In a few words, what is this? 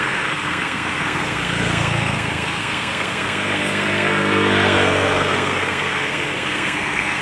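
car horn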